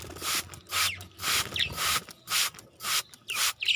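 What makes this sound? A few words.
spray bottle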